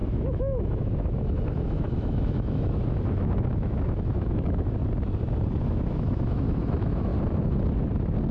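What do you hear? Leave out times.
Wind rushing over a helmet-mounted microphone, with the Benelli TRK 702's parallel-twin engine pulling under it as the motorcycle speeds up along the road.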